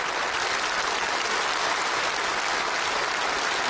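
A large audience of many people applauding steadily in a big hall, a dense, even clatter of clapping hands.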